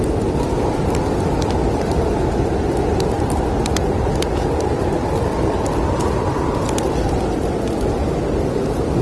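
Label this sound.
wind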